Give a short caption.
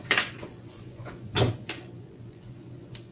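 Scattered clicks, scrapes and knocks of wire and hand tools being handled while wiring an electrical control panel.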